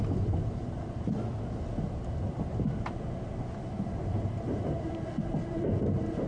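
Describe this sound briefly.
Limited express train running, heard from inside the passenger car: a steady low rumble of wheels on the rails.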